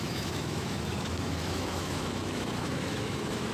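Steady roadside traffic noise: vehicles running and passing on the street.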